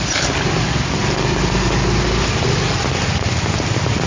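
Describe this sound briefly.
Heavy rain pouring steadily onto a flooded street, an even hiss of falling water with a low rumble underneath.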